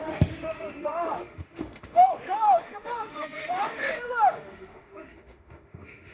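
Several voices shouting across a football pitch, in high, rising-and-falling calls, with a sharp thud about half a second in. It quietens for a couple of seconds near the end, then the shouting picks up again.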